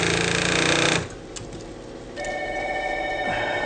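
Mitsubishi class 75 walking-foot industrial sewing machine running steadily, stitching through a thick stack of heavy denim, then stopping about a second in. A little past halfway a steady, multi-pitched ringing tone begins and holds.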